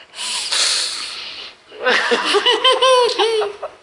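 A woman's laughter: a breathy, stifled laugh, then about two seconds in a run of high-pitched laughing bursts lasting a second and a half.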